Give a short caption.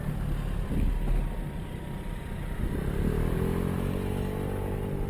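Road traffic with a steady low rumble.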